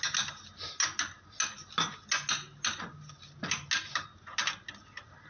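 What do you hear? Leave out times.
Socket wrench tightening the nuts on a steel motor-mount bracket.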